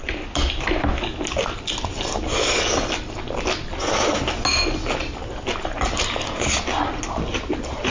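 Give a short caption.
Close-miked eating: people chewing and biting food, with many small clicks of chopsticks and spoons against ceramic bowls and plates.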